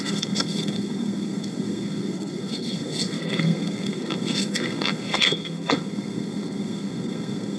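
Light handling rustles of a paper certificate card and a coin case, then two sharp clicks about half a second apart, the first louder, as the silver coin's plastic capsule is pressed down into its presentation box insert. A faint steady hum runs underneath.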